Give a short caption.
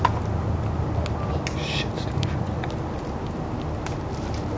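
Spirit box radio-sweep device running: a steady static hiss and hum broken by scattered clicks and crackles.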